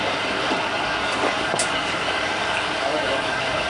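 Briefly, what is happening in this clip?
Sound-equipped On30 model steam locomotives standing on the layout, giving a steady hiss with a faint steady hum.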